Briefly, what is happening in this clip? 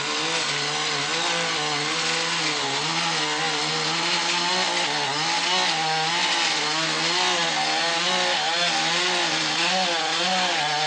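Small petrol engine of a lawn edger.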